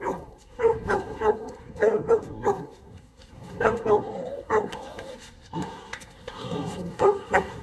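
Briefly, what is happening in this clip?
Boerboels (South African mastiffs) barking in play, short barks coming in quick runs of two or three.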